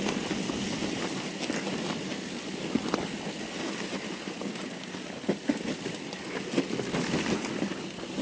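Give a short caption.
Mountain bike rolling down a dirt trail: tyre noise over the ground with the bike rattling and clicking over bumps.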